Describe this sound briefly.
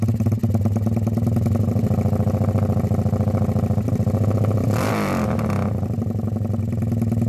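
Honda Megapro's air-cooled single-cylinder engine idling through a RICK aftermarket racing exhaust.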